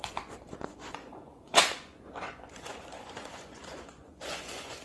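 Handling noise of a phone rubbing against cloth: scattered small clicks and rustling, with one sharp snap about one and a half seconds in.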